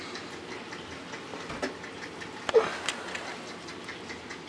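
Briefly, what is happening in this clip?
A steady hum with a handful of sharp clicks scattered through it.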